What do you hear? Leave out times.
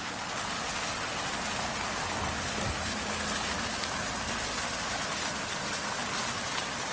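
Several vertical water jets of a fountain falling steadily back into their basin, a constant splashing.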